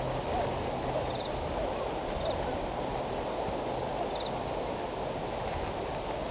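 Steady outdoor background hiss with three faint, brief high chirps about one, two and four seconds in.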